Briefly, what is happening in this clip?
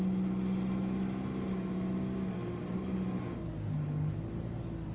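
Diesel bus engine heard from inside the passenger saloon, pulling along under load, its note changing pitch several times as the bus speeds up and eases off. It has a moany engine note and a burst turbo.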